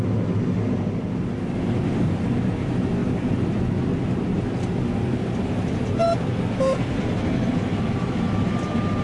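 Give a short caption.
John Deere S680i combine harvester, with its 13.5-litre six-cylinder twin-turbo engine, running steadily while harvesting rice.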